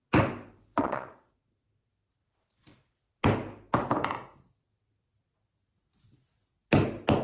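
Six sharp wooden thunks in three pairs, each pair about half a second apart, as small jatoba wood blocks are worked on the workbench with a hand-held pointed tool to mark their centers.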